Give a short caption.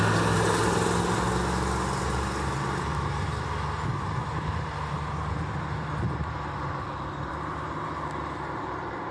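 Ford rescue truck driving up and past.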